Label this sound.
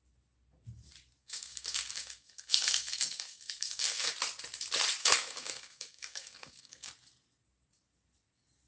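card pack wrapper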